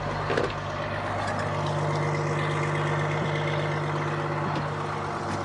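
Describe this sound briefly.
Detroit Diesel two-stroke engine of a White 4000 truck idling steadily, with a few sharp clicks over it.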